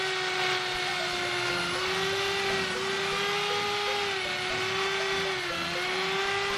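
Handheld Mollar electric drill spinning a polishing pad against a motorcycle engine block to polish the metal. Its motor whine holds a steady pitch and dips slightly now and then as the pad is pressed on.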